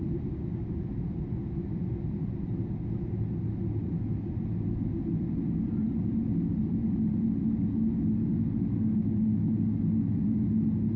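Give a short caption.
Boeing 777-300ER's GE90-115B engines at taxi power, heard from inside the cabin over the wing as a steady low drone.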